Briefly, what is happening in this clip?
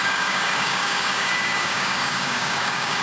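Claas Lexion combine harvester working in wheat: a steady drone of the diesel engine and the threshing machinery, with no sudden events.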